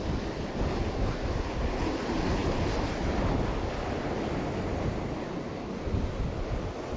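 Ocean surf breaking and washing over shoreline rocks, a steady rushing wash that swells now and then, with wind buffeting the microphone as a low rumble.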